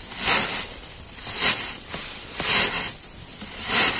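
Dry straw rustling as it is scooped and stuffed by hand into a woven plastic feed sack, four rustles about a second apart.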